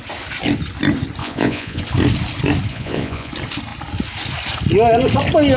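Young pigs grunting in short, irregular grunts, two or three a second.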